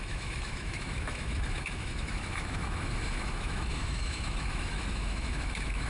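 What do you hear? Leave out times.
Steady low wind rumble on the microphone over a small boat drifting on open sea, with a few faint scattered ticks.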